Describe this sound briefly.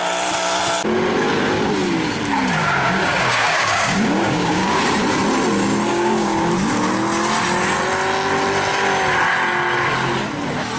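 Drift cars sliding through corners: engines revving hard, rising and falling with each slide.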